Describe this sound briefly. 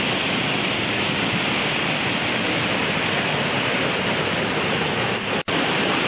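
Steady rushing of a mountain creek's whitewater rapids and falls in heavy flood.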